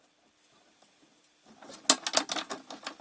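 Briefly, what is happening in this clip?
Handling a corner clamp on a plywood drawer corner: faint scratchy rubs and small clicks as the clamp is fitted and adjusted.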